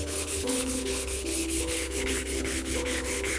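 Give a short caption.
220-grit sandpaper rubbed back and forth by hand along the steel blade of a handsaw, a rapid, steady run of rasping strokes that cleans rust and grime off the blade.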